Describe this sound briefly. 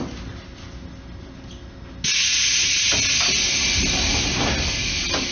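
Pneumatic door engine of a JNR KuHa 455 express-type electric car hissing loudly with released compressed air as the automatic sliding door opens, with a few clunks of the door mechanism.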